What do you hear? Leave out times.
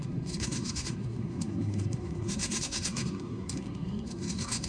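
A Rubik's cube being turned fast: bursts of rapid plastic clicks with short pauses between them.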